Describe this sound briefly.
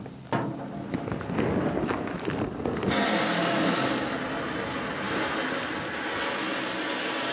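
Hardwood pellets pouring from a plastic bag into the steel hopper of a Pit Boss Navigator 1150 pellet grill.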